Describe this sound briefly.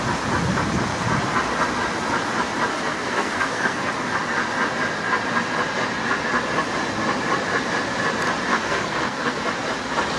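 NGG16 Beyer-Garratt steam locomotive No. 87 working a train, its exhaust beating in an even rhythm over a steady steam hiss.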